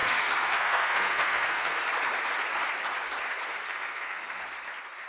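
Audience applauding, many hands clapping together, the applause fading out steadily toward the end.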